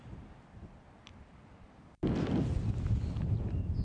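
Wind rumbling on the microphone, low and fairly quiet at first, then cutting in much louder at an abrupt edit about two seconds in. A few faint high chirps are heard near the end.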